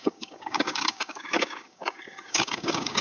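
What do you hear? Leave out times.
Hand-handling clicks, clacks and light metal rattles from a CPU tower cooler being lifted off and the LGA1366 socket's retention lever and load plate being opened to take out the Xeon processor.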